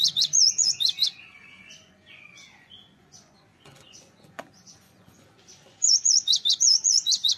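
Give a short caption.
Cinereous tit (gelatik batu) singing.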